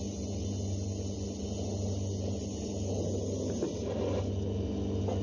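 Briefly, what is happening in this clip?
Gas torch flame hissing over a steady low machine hum while molten metal is poured into a casting flask.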